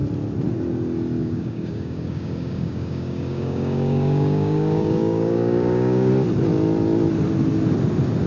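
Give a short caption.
Suzuki SV650's 645 cc V-twin engine running under way.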